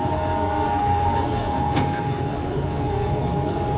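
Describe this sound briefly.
Mingyang biomass sawdust briquette machine running steadily: a constant machine hum with a steady high tone over it, without change.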